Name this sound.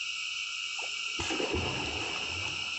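insects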